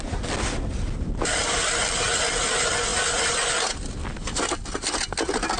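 Hand ice auger drilling through ice: the blades make a steady grinding scrape for about two and a half seconds, then it stops, and a few sharp knocks and clicks follow.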